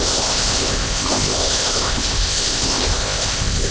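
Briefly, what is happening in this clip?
Small waves lapping irregularly at a lake shore over a steady rush of wind.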